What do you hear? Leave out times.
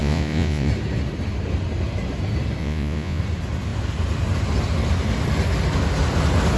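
Freight cars rolling past close by.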